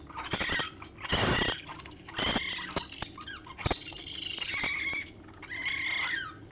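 Recorded distress calls of a very young raccoon pup: a string of loud, high-pitched cries with short breaks between them, one cry held longer near the middle.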